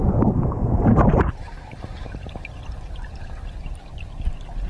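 Whitewater rapid rushing loudly around a kayak. About one and a half seconds in it cuts off abruptly to a much quieter underwater gurgle, with small scattered ticks and bubbles.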